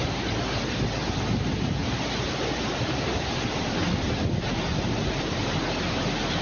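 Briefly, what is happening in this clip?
Hurricane-force wind blowing hard and steadily through palm trees with wind-driven rain, buffeting the microphone in one continuous loud rush.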